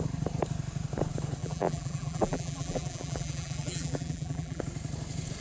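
Dirt bike engine idling steadily, with scattered brief high-pitched blips over it.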